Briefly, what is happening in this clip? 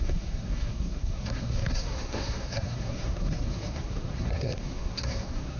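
Wind buffeting an action camera's microphone, a steady low rumble, with scattered short rustles and clicks from movement on an inflatable air mattress floating on water.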